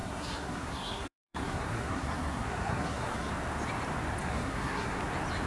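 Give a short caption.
Outdoor park ambience: small birds chirp now and then over a steady rush of background noise, with a low rumble of wind on the microphone.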